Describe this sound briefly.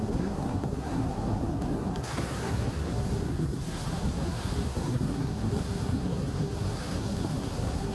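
Ocean surf breaking and whitewater washing up the shore in a steady rush, with wind buffeting the microphone.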